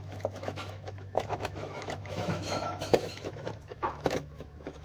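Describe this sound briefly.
Hand pop-rivet gun being fitted and worked on a rivet in a plastic drip tray: scattered clicks and knocks of the metal tool against the plastic. The rivet is not pulling because the gun's jaws hit the edge of the tray.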